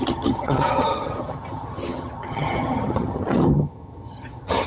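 Rear door of a police car slammed shut about three and a half seconds in, a single heavy thud. Before it come light clicks and rustling; a short sharp click follows about a second after the slam.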